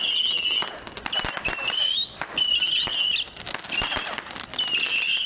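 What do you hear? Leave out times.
A consumer fireworks cake ("American Mission") firing: rapid sharp cracks and pops in quick succession, with a wavering high-pitched whine running over them that briefly rises in pitch a couple of times.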